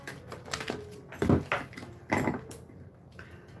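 Tarot cards being shuffled by hand: a quick run of flicks and slaps, with louder slaps about one and a half seconds in and again near the middle, then quieter near the end.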